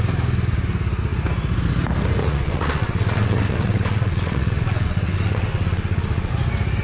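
Motorcycle engine running steadily as the bike is ridden slowly, heard from the rider's seat. A short high-pitched tone sounds near the end.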